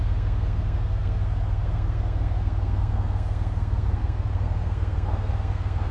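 Liebherr mobile crane's diesel engine running steadily, a deep even rumble.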